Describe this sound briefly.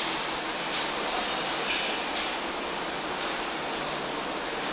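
Paint circulation system running.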